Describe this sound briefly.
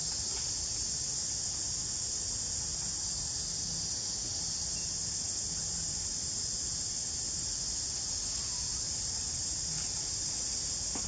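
Steady high-pitched drone of an insect chorus, unbroken throughout.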